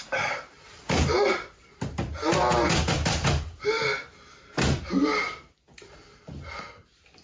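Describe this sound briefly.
A man's wordless pained groans and gasps from the chili heat, in short bursts, mixed with knocks and thumps.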